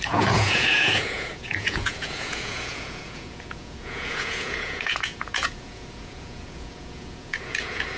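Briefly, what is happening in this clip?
Hands handling the plastic parts, wire connector and D-cell batteries of a laser-cut battery pack: irregular clicks, taps and knocks.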